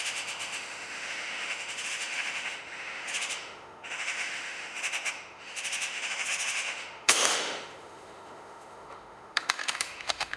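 Magpie chattering in repeated bursts of harsh, fast rattling calls. About seven seconds in comes a single sharp shot with a short fading tail, then a quick run of sharp clicks near the end.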